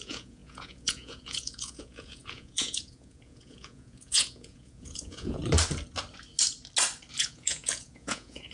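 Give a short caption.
A person eating fried chicken wings: chewing with irregular crisp crunches and mouth clicks, several louder crunches scattered through.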